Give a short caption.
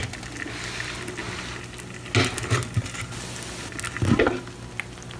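Slow cooker being opened.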